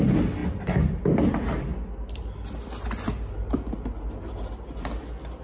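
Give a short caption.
Handling noise from unpacking a battery charger: a cardboard box and foam packing being rummaged, and the charger and its cables set down on a cloth-covered table.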